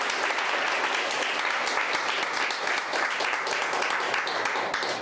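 Audience applauding: steady, dense clapping that starts to die away near the end.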